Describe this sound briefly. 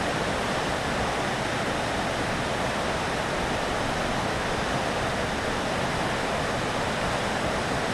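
The River Feale's water rushing steadily past the stone bridge piers.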